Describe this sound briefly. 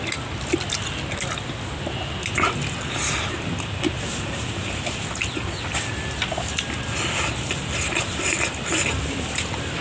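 Close-up eating sounds of a person chewing pork leg and rice by hand: irregular wet smacks and short clicks of mouth and fingers.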